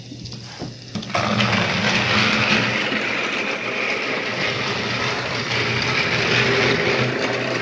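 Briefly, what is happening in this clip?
Battery-powered TrackMaster toy train engines running on plastic track.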